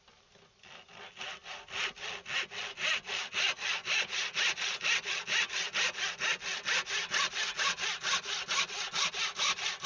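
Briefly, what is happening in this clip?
Handsaw cutting a wooden board in quick, even back-and-forth strokes.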